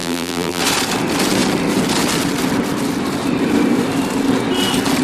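Plastic packaging bag crinkling and rustling continuously as hands pull at it and handle it.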